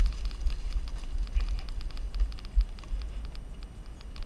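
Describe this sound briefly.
Mountain bike rolling fast down leaf-covered dirt singletrack: tyres crackling over dry leaves and dirt, with many quick irregular clicks and rattles from the bike.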